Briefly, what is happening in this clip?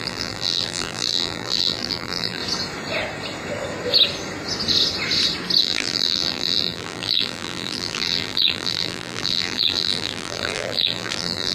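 Small birds chirping.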